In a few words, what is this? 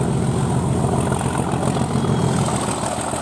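diesel locomotive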